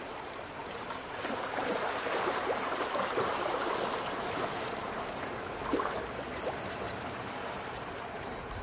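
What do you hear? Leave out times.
Small sea waves washing and lapping at the shore, the wash swelling and easing several times, with a few faint splashes.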